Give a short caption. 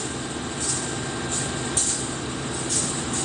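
A GE CC 203 diesel-electric locomotive idling steadily at a standstill, its V8 diesel engine giving a low hum.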